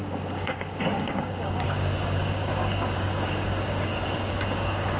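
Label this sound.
hammer on rail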